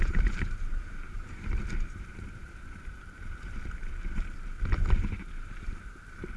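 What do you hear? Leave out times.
Mountain bike riding fast down a gravel trail, heard from a bike-mounted camera: wind rumbling on the microphone and tyres crunching over gravel, with a steady high whine throughout.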